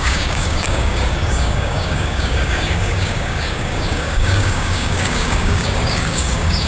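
Small birds chirping: a steady run of short, quick, falling chirps, several a second, over a faint low rumble. A single soft knock about four seconds in.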